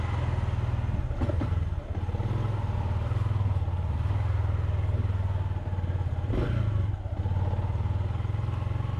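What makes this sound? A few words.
motorcycle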